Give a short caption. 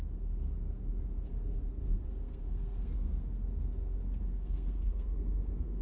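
Steady low rumble of a Hyundai car on the move, heard from inside the cabin: engine and road noise while driving through town.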